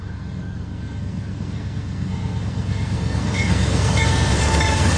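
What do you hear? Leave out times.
Lead diesel locomotives of a heavy freight train approaching and passing, their engines rumbling and growing steadily louder as they come alongside.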